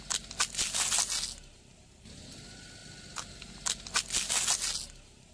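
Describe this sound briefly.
A car tyre rolling over a row of dry wafer ice cream cones and crushing them.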